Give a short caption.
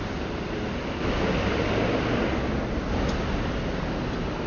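Street traffic noise, with wind buffeting the microphone.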